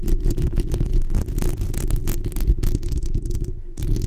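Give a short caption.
Long acrylic fingernails scratching and rubbing directly on a bare microphone's metal mesh grille, heard right at the capsule as dense, deep, rumbling scratches broken by many brief pauses.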